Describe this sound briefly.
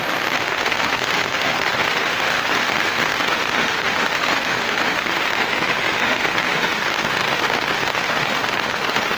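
Heavy rain falling steadily on a pond, a dense even hiss.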